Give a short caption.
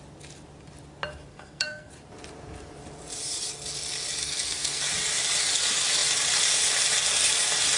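A spatula tapping and scraping against a glass mixing bowl in scattered clinks while stonecrop is tossed in its seasoning.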